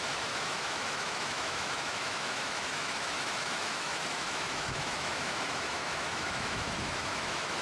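Typhoon wind with torrential, wind-driven rain: a loud, steady rushing noise with no letup.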